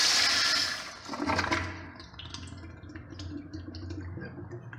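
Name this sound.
toilet flush valve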